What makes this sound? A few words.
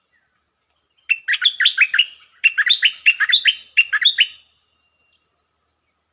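bulbul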